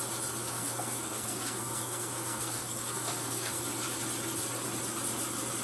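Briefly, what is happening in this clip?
Bathroom sink tap running steadily while a face is rinsed with hands under it.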